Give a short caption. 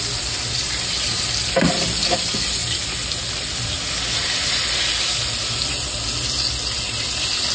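Handling a Cosori air fryer's basket while chicken tenders go in.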